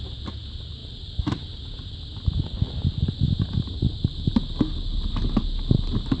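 Hands handling the metal and plastic CD mechanism of a car radio: a run of small clicks and rubbing taps, sparse at first and dense from about halfway through, over a faint steady high tone.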